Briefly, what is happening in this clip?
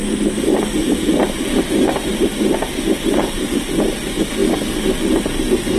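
Recorded heart-sound audio of a pericardial friction rub.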